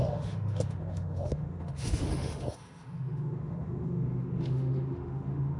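Dachshund growling low and steadily from under a sofa cover, breaking off briefly about two and a half seconds in.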